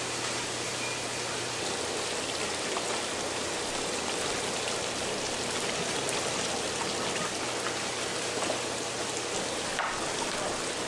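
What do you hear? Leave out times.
Water running and splashing steadily in aerated live-seafood tanks.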